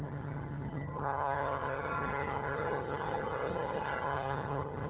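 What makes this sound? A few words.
train horn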